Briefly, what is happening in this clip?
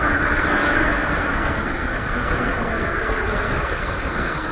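Electric bike motor whining while riding.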